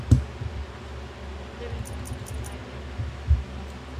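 Four short, crisp clicks in quick succession about two seconds in, made as chips are placed on an online roulette table. Scattered soft low thumps and one sharper click near the start sit over a faint steady background.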